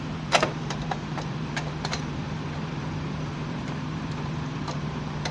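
Scattered light clicks and knocks as hands and a screwdriver work on a Brother sewing machine's body at its base, one sharper knock under half a second in, over a steady low hum.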